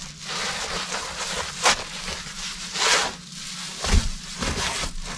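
Rustling and crinkling of silver foil-faced bubble-insulation window covers being handled and stacked, with a couple of louder crinkles near the middle.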